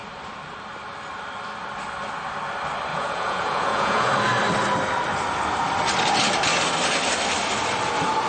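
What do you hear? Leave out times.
Croydon Tramlink Bombardier CR4000 tram running past close by on street track: a rolling noise swells and a whine slowly falls in pitch as it goes, with a few sharp clacks. Road traffic follows.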